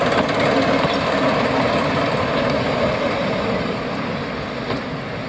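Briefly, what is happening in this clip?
Diesel multiple unit passing close by.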